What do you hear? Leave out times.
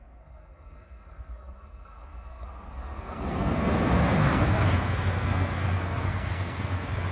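Tohoku Shinkansen train (the coupled Yamabiko/Tsubasa set) passing through a station at high speed without stopping.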